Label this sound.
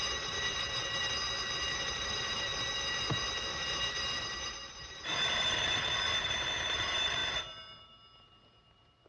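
alarm bell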